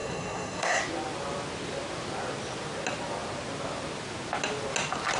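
Steel beaters and dough hooks being pushed into the plastic sockets of a Hanabishi HHMB-120SS hand mixer. There is one sharp, briefly ringing click about a second in, another click near three seconds, and a quick run of small clicks and taps near the end.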